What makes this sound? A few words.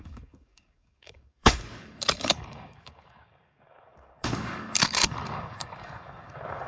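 shotgun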